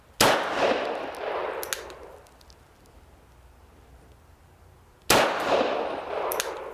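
Two loud shots from an M1895 Nagant revolver firing 7.62×38mmR rounds, about five seconds apart, each ringing and echoing off the room for about two seconds. A sharp click comes about a second and a half after each shot as the hammer is cocked for the next single-action shot.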